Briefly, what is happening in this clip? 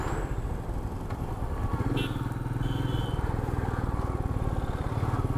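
Royal Enfield Meteor 350's single-cylinder engine running steadily under way, heard from the bike itself along with road noise.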